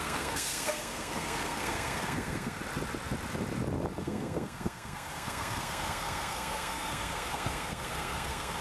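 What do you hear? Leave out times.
2001 Lincoln Town Car's 4.6-litre V8 idling steadily under the open hood.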